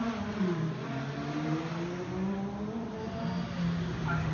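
Sports car engines accelerating hard past. Just after the start one engine's pitch drops as it goes by, and over the next two seconds another engine's pitch rises as it revs up.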